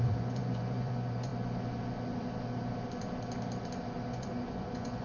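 Steady electrical hum picked up by an over-loud microphone, with a scatter of faint computer mouse clicks, several in quick succession about two and a half to four and a half seconds in.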